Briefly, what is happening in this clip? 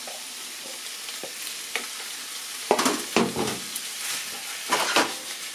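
Sliced onion and ham sizzling steadily in a frying pan while being stir-fried, with chopsticks scraping and tapping against the pan in several louder bursts.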